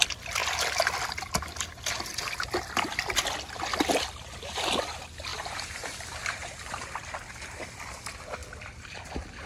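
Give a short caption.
Shallow paddy-ditch water splashing, sloshing and dripping as a plastic bottle fish trap is lowered into it and settled by hand, with scattered sharp clicks.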